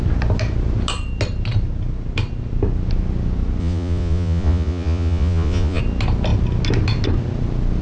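Torque wrench and socket clinking and clicking on the flywheel nut of a small Tecumseh engine as the nut is tightened to 400 inch-pounds: sharp metallic clicks in short clusters, a few near the start and a busier run late on.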